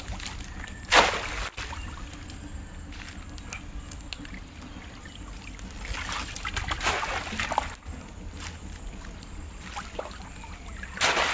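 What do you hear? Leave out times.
Shallow water sloshing and splashing in short bursts as a bamboo polo basket trap is worked into the water by a man wading.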